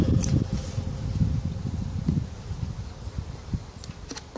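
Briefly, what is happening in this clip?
Close handling noise from fingers working a small plastic cap.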